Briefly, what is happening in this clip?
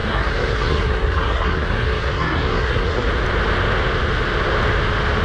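Wind rushing over the microphone and road noise while riding a Kugoo G-Booster electric scooter at speed, with a faint steady whine running underneath.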